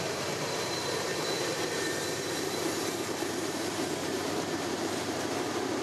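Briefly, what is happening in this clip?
Locomotive air horn on the lead BNSF AC44CW sounding the grade-crossing signal.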